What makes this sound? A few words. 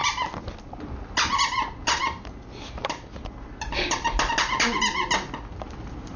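squeaky toy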